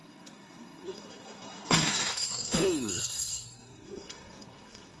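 A sharp metallic clang about two seconds in, ringing for under two seconds, as the long fly cutter on the Bridgeport mill strikes metal: an accidental hit with the tool set at too much stick-out.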